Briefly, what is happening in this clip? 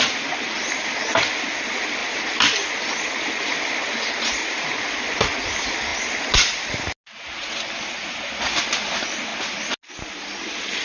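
Shallow creek running over stones, a steady babble of water broken by several abrupt cuts.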